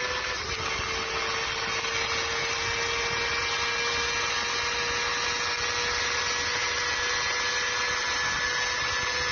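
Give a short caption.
Kawasaki ZXR250's inline-four engine under hard acceleration, its whine climbing steadily in pitch through the gears.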